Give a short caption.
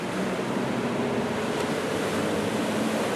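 Ocean surf from a typhoon swell breaking on the shore, a continuous rushing wash.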